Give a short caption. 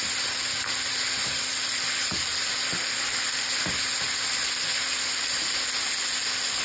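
Curry sauce of coconut milk sizzling and bubbling hard in a frying pan with pieces of snow crab, as the liquid boils down and thickens. The sizzle is steady, with a few scattered small pops.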